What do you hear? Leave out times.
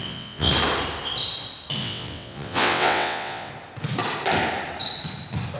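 Squash rally.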